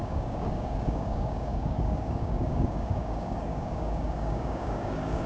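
Steady outdoor street noise: a low, even rumble of traffic with no distinct events.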